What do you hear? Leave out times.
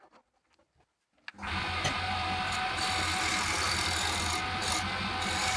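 Wood lathe running while a turning chisel cuts the spinning wooden spindle.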